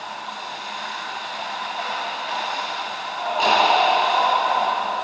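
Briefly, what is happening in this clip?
Ice hockey game sounds in a rink: a steady noisy hiss.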